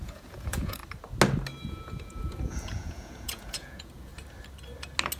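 Steel gear shafts and shift forks of a Honda B-series five-speed transmission clicking and clinking against each other and the aluminium case as they are worked into place by hand. One heavier knock comes about a second in, followed by a brief metallic ring, with a steady low hum underneath.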